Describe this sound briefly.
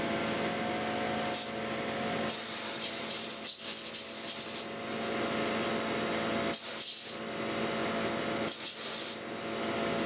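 Honda 15 hp four-stroke outboard running.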